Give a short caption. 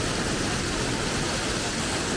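Waterfall's falling water up close: a loud, steady rush of white water.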